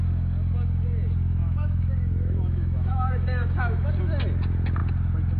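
A steady low hum runs throughout. From about half a second in, indistinct voices talk over it, sounding thin and muffled.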